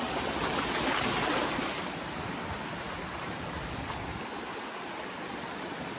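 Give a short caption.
Small mountain stream running over mossy boulders, a steady rush of water.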